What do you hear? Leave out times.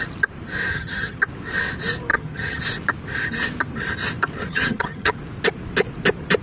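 A man imitating by mouth, hand cupped over his lips, a shallow-machine diesel irrigation-pump engine starting.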